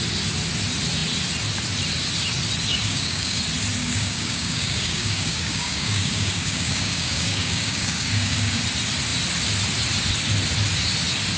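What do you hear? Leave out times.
Outdoor ambience: a steady hiss with a high, even whine, and runs of short, quick high chirps from a small animal or bird.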